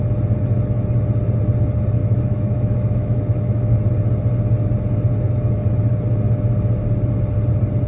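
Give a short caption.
An engine running steadily at idle: an unbroken low hum with a constant higher tone above it, hardly changing throughout.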